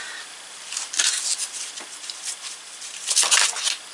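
Tarot cards handled on a wooden table: a light tap as a card is set down at the start and a few faint ticks. Near the end comes a quick flurry of card noise as the deck is picked up to be shuffled.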